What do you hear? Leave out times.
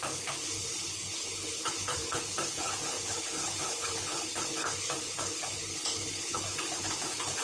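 Stainless-steel wire balloon whisk beating thick curd in a glass bowl.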